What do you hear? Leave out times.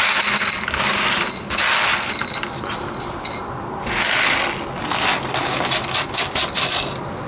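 Horticultural grit pouring from a plastic tray into a terracotta pot.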